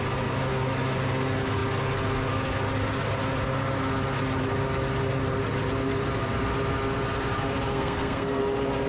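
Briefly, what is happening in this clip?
A large John Deere tractor running under steady load as it pulls a forage chopper that is chopping windrowed alfalfa and blowing it into a wagon.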